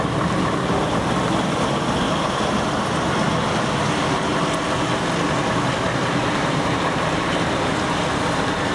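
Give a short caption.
Diesel engines of several heavy truck tractor units, a DAF and a Scania among them, running as the trucks drive slowly past one after another: a steady, even rumble.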